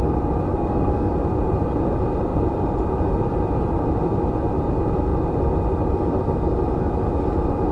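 Steady engine drone and rumble from a running vehicle, with a few faint steady whining tones above it and no change in pitch or level.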